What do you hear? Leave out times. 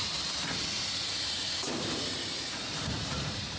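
Ulma flow-wrapping machine running as it seals trays in plastic film.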